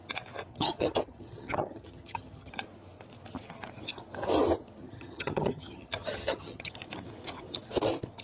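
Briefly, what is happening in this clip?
Close-miked eating sounds: a metal knife scraping marrow out of a sawn section of beef bone, with chewing in between, in irregular short bursts.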